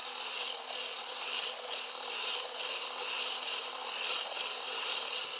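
Electric immersion blender running with its wire whisk attachment, whipping egg whites in a plastic beaker as they begin to froth. A steady motor hum sits under a high, airy whir of the whisk churning the liquid, swelling and dipping slightly as the whisk moves.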